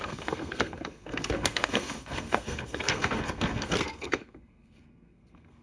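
Paper rustling and crinkling in quick irregular crackles as a blender is wrapped and packed into a brown paper shopping bag; it stops about four and a half seconds in.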